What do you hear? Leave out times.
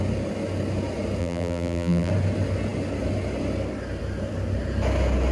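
Portable gas canister stove's burner running under a wok of heating oil, a steady low rumble.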